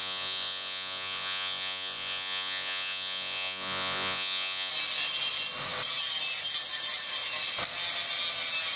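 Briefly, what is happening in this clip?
Electric angle grinder with a thin cut-off disc grinding into the wall of a steel pipe, a loud steady grinding with a whine that wavers in pitch as the disc is worked into the metal.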